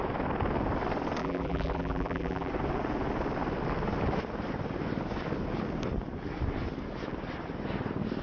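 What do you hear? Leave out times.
Snowboard sliding and carving over snow at speed, its edge scraping and chattering, with wind buffeting a body-mounted action camera's microphone in a continuous rushing noise.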